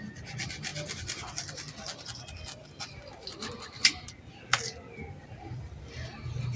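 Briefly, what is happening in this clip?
Small serrated knife sawing through the crown of a banana bunch to free a hand of bananas: faint repeated scraping strokes.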